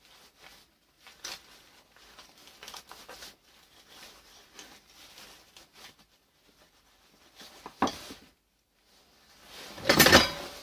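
Small scrapes, clicks and rustles of copper winding wire being picked and pulled out of a small motor armature by hand and with pliers, with a sharp click a little past halfway and a louder rasping scrape lasting about a second near the end.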